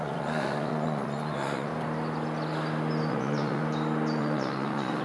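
Forest ambience: a steady low hum made of several even tones, with a few short high chirps in the latter half.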